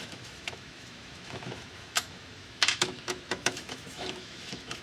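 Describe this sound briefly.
Scattered sharp clicks and metallic taps, irregular and in small clusters, from a screwdriver and the metal back plate of a Coinco Mag bill validator being worked loose.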